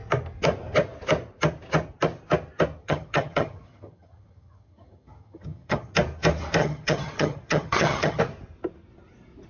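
A hand tool worked rapidly against a wooden plank: sharp wooden strokes about three to four half a second in two runs, with a pause of about two seconds between them and a few scattered clicks near the end.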